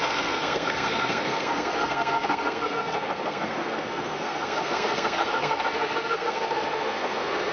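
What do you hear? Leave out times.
MTH O-gauge model of a DM&IR 2-8-8-4 Yellowstone steam locomotive running past on three-rail track, its wheels and the trailing coal hoppers clattering over the rails.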